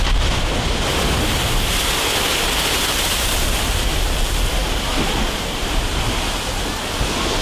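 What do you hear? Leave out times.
Rough sea surf breaking and washing continuously, with wind buffeting the microphone as a low rumble.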